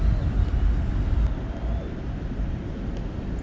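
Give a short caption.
FPV quadcopter spinning Foxeer Donut toroidal propellers, heard through a phone's microphone from the ground while it climbs and flies: a steady low rumble and hiss.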